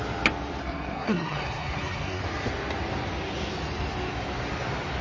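Iveco truck's engine and road rumble heard from inside the cab, steady, with a sharp click about half a second in.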